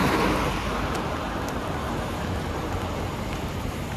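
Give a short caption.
Steady outdoor traffic rumble, with one road vehicle passing by.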